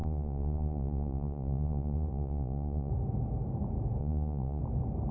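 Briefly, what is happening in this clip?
Steady road noise inside a car's cabin at highway speed: tyre and engine rumble with a thin steady hum.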